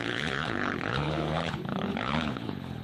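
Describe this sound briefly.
Off-road motorcycle engines revving hard, the pitch rising and falling as the bikes climb.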